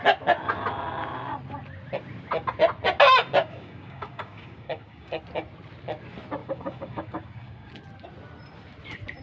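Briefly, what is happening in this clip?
Penned chickens clucking in quick irregular runs.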